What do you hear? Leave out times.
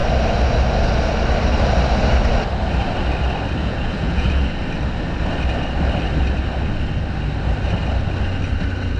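Snowmobile engine running steadily under way.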